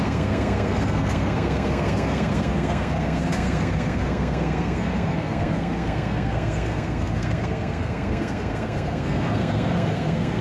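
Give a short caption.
Volvo B7RLE single-deck bus on the move, heard from inside the passenger saloon. Its diesel engine runs steadily under road and tyre noise, with occasional light rattles, and the sound slowly eases off.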